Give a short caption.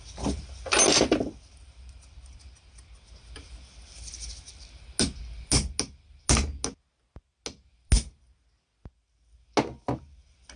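Scattered metallic clinks and clanks of a wrench and loose steel parts of a clay-pigeon trap's throwing arm being unbolted and handled, with a few longer scraping rattles.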